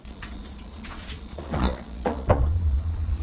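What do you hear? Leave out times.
Stainless-steel refrigerator door being handled and pulled open: a few light knocks and clicks.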